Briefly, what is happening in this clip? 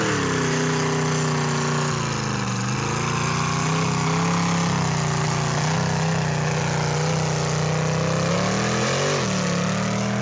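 Lifted mud truck's engine revving hard as it drives through a mud pit, its pitch climbing and dropping again and again, over the hiss of tires churning mud and water.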